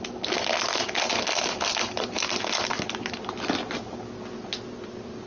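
Thin clear plastic bag crinkling as it is opened and a small plastic toy figure is pulled out, a dense run of crackles that stops about four seconds in.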